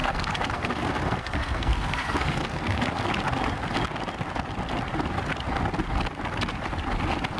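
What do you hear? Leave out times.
Road and wind noise heard from inside a car moving at speed.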